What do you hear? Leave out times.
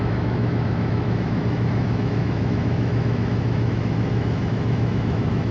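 Steady, low engine drone with an even hum and a rushing noise over it, unchanging throughout.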